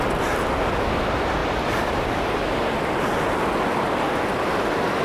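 Wind buffeting the microphone over the steady hiss of surf breaking on the shore. The sound is an even, unbroken noise with a restless low rumble.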